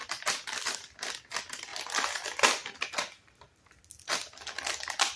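Plastic snack wrapper crinkling as it is handled, in quick irregular crackles with a short pause a little past the middle.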